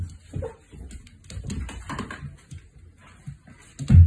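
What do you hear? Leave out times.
Five-week-old F1 goldendoodle puppies moving about on a blanket, making small puppy noises.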